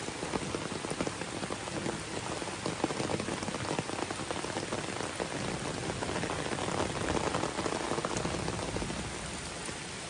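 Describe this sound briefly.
Heavy rain pouring steadily.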